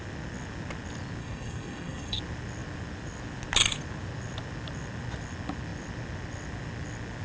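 Handheld camera recording steady hiss and low hum, with a faint repeating high tick, a small click about two seconds in and a short crackle of handling noise near four seconds.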